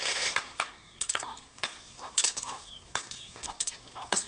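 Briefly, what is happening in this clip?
Hand hammer striking the steel prongs of a six-hook fishing grapple held in tongs on a small post anvil: quick runs of sharp metal-on-metal blows with short pauses.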